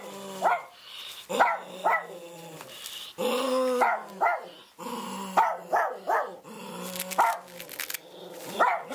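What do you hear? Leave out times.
A dog barking and whining over and over.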